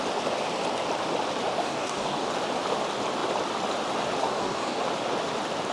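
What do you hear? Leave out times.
Rushing water of a rocky mountain stream, a steady wash of noise.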